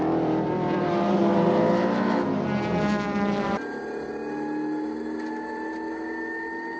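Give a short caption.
A pack of race cars accelerating through a corner, several engine notes overlapping and rising and falling in pitch.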